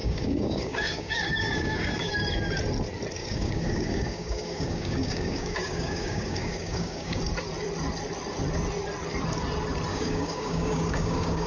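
A rooster crows once, starting about half a second in, over the steady noise of a bicycle riding along a concrete road. A sharp thump comes right at the start.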